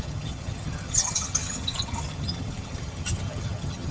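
Liquid poured from a glass bottle into a metal camping mug: a short splashing pour about a second in, followed by a few faint drips.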